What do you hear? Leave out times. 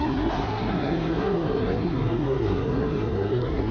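Kawasaki ZXR750 inline-four race engine running hard at high revs, under heavy wind rush on the helmet camera.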